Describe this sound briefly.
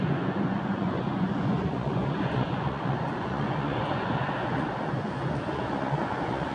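Airbus A321's twin jet engines running at high power for the takeoff roll: a steady, loud rushing noise that holds throughout.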